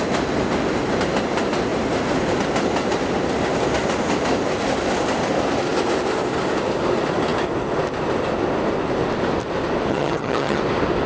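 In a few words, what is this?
subway train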